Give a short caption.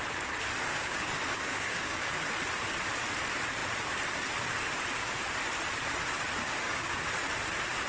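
Shallow rocky mountain river flowing over stones, a steady, even babble and rush of water.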